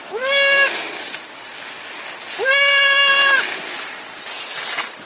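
A goat bleating twice, two level calls with a quick rise at the start, the second longer. A brief rustle comes near the end.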